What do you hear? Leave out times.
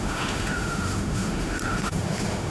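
Domestic chickens calling softly.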